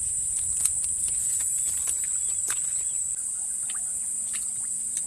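Steady high-pitched drone of swamp insects, with a faint low rumble and scattered light clicks.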